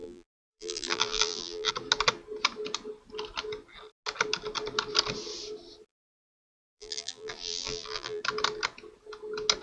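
Computer keyboard typing, faint, in quick runs of keystrokes separated by short pauses, the longest about five and a half seconds in. A faint steady hum runs underneath.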